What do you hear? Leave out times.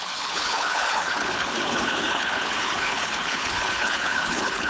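Large-scale model steam locomotive and its coaches rolling past close by, wheels running on the rails with a steady high whine.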